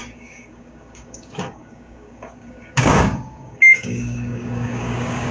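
A loud thud about three seconds in, then a single short keypad beep and a microwave oven starting up, running with a steady hum.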